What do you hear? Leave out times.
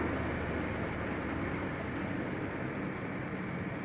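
Engine and road noise inside a moving vehicle's cabin.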